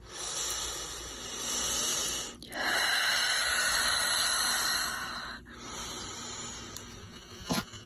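A person breathing very close to the microphone: three long, slow breaths, each a breathy rush, with a brief sharp sound near the end.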